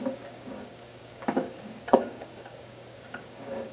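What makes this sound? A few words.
cable connector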